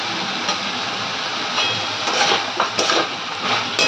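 Chicken and vegetables sizzling steadily in a metal wok; from about two seconds in, a metal spatula scrapes and clinks against the wok as the stir-fry is tossed, with a sharp clink near the end.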